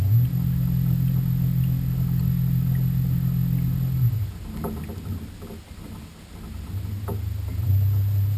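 Low hum of a small motor heard underwater, starting with a quick rise in pitch and running steadily for about four seconds. It comes back a few seconds later, steps up in pitch and then stops. Two faint clicks fall in the gap.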